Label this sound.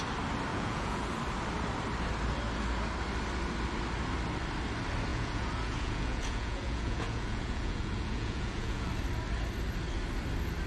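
traffic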